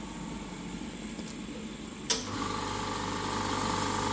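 Oil-free air compressor for a hyperbaric chamber running with a low, steady noise. About two seconds in, a click and a second, louder compressor starts up and runs with a steady hum and whine: the older 75-decibel model beside the quieter 55-decibel new one.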